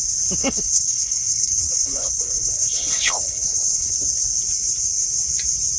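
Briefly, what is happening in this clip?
A steady high-pitched insect-like buzz with a low rumble beneath it, and a few short voice sounds.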